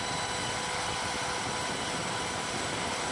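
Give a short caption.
Parkside PKS 1500 A2 mitre saw's 1500 W motor running at full speed with a steady whine while the blade cuts through a piece of wood.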